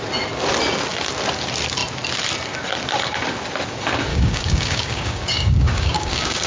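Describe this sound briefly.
Clear plastic packaging bag crinkling and rustling as a column-speaker section is pulled out and handled.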